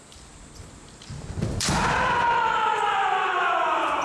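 Kendo fencers clashing: a sharp crack of impact about two seconds in, then a long, loud kiai shout that slowly falls in pitch.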